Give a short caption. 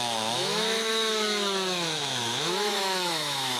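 Two-stroke Stihl chainsaw ripping lengthwise along logs to square them into beams, running hard throughout.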